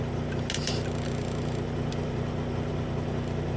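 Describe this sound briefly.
Semi-truck's diesel engine idling, heard inside the cab as a steady low hum.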